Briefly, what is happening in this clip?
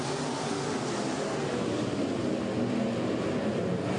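A pack of dirt-track modified race cars racing together, their V8 engines blending into a loud, steady drone.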